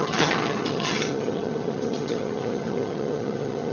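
A spatula scraping and sliding under a baked pizza crust on a baking sheet, a few faint strokes in the first second or so. After that, quiet room tone with a faint steady hum.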